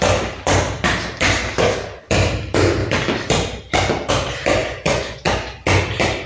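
A football being juggled on the feet: a steady run of kicks, about two to three a second, each a short thud with a brief echo off the bare walls and hard floor.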